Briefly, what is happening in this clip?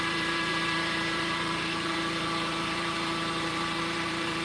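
Petrol-engined inflator fan of a hot air balloon running at a steady speed, a constant hum with an unchanging pitch, blowing cold air into the envelope during cold inflation.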